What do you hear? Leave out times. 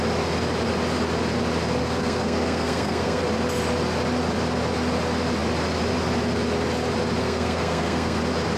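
Mensch sand bedding truck running steadily, its engine humming while the conveyor throws sand out into the cow stalls.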